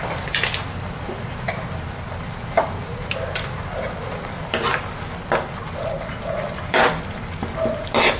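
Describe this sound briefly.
Metal spatula scraping and tapping against a metal wok as alugbati (Malabar spinach) leaves are stirred in a little soy sauce, with a faint sizzle underneath.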